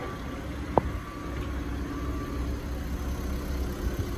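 A car engine idling steadily with a low rumble. There is one short click about half a second in.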